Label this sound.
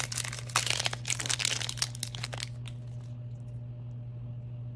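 foil packet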